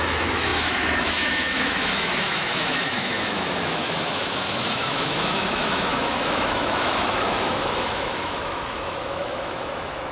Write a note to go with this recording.
a landing plane flying over and traffic passing by.